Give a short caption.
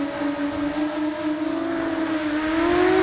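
A QAV 250 quadcopter's DYS 2300kv brushless motors and propellers whining in flight, heard from the on-board camera.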